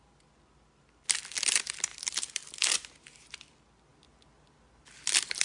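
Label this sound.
nori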